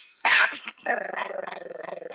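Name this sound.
dog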